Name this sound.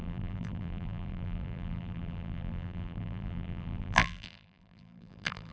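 air rifle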